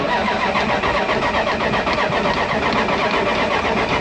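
Dodge Ram 1500's starter cranking the engine in a fast, even rhythm for about four seconds without it catching, then cutting off. The owner takes the no-start for a lack of fuel.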